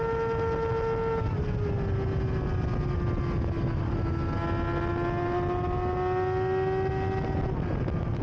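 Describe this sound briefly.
BMW S1000RR inline-four engine in a Stohr WF1 sports racer at racing speed.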